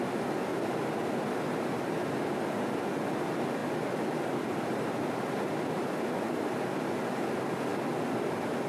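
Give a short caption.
Steady rushing roar of airflow and engines inside a KC-10 Extender tanker in flight, during hose-and-drogue refuelling of a fighter.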